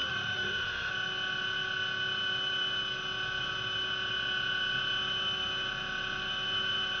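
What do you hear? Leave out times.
Hughes OH-6A helicopter's Allison T63 turboshaft and rotor running steadily, heard inside the cockpit: a constant high turbine whine in two pitches over a loud even rush.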